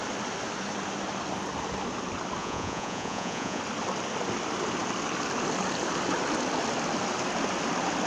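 Steady rush of flowing water from a rocky stream.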